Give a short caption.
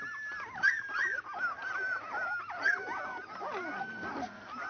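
A litter of 24-day-old puppies whimpering and squeaking.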